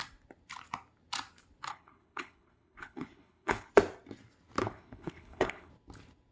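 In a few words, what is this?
slime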